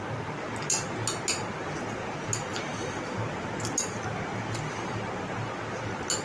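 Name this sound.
chopsticks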